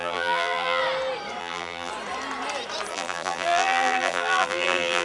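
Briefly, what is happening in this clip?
Several voices shouting and calling out at once.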